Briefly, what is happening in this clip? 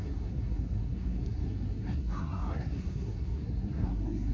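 Airliner cabin noise: a loud, steady low rumble of engines and airflow heard from a passenger seat.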